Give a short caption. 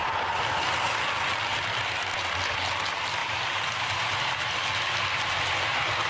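Model railway trains running on the layout: a steady whirring rush of locomotive motors and wheels on the rails.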